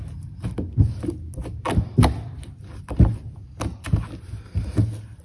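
Homemade clear-glue slime being kneaded and pressed by hand against a tabletop, giving irregular soft thunks and sticky slaps, about one or two a second.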